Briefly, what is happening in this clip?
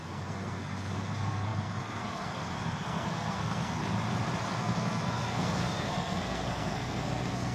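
Heavy goods lorries with curtainside trailers driving past one after another, diesel engines running low under a steady hiss of tyres on wet tarmac.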